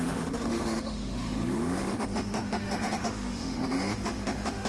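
Car engine revving up and down several times. From about two seconds in, a quick run of sharp cracks comes in over it.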